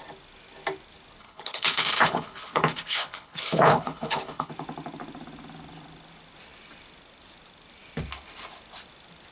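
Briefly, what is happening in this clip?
A screwdriver and hands working inside a bench grinder's sheet-metal base, freeing the capacitor and switch wiring: scattered clicks, scrapes and rubbing.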